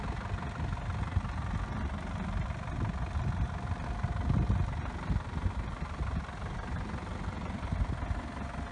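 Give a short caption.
Toyota Dyna truck engine idling steadily.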